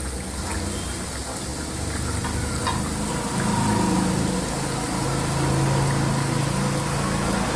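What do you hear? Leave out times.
Unniyappam (rice, jaggery and banana batter balls) deep-frying in hot coconut oil in a multi-cavity appam pan.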